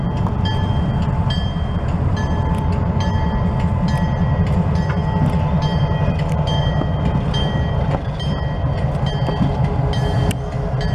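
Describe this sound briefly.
Norfolk Southern switcher locomotive 2380 rolling slowly, its diesel engine running steadily.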